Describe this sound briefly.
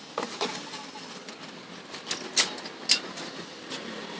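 Scattered light clinks and taps of metal and glass as the parts of a Feuerhand hurricane lantern are handled and its glass globe is fitted back in place.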